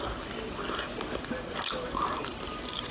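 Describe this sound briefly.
Soft, close-up eating sounds: a mouthful of hibachi noodles being chewed, with a few faint wet clicks and smacks.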